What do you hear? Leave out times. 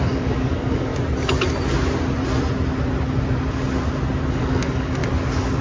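Hand tools working on the battery hold-down hardware in a car's engine bay.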